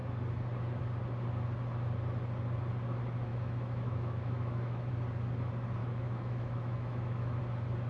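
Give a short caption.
Electric fan running with a steady low hum.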